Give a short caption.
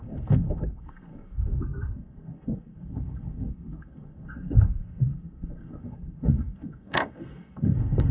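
Open-air ambience on a small boat: uneven wind rumble on the microphone and water lapping at the hull, with a couple of sharp clicks.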